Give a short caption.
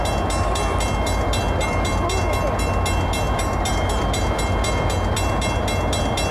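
Diesel locomotive air horns blowing repeated multi-note chords over the noise of a passing train.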